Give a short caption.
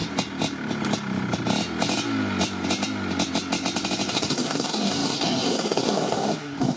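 Suzuki LT500R's 500cc single-cylinder two-stroke engine with an FMF Fatty expansion-chamber pipe, revved again and again at standstill, its pitch climbing and falling with each throttle blip over a crackling exhaust.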